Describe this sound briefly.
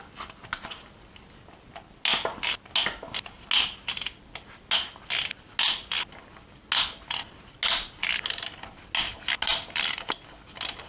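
Hand ratchet clicking in short runs and metal tools clinking as bolts are undone on an engine.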